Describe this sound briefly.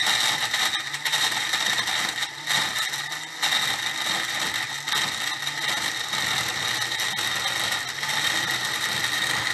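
Countertop blender crushing frozen lemon and orange pieces with sugar and water.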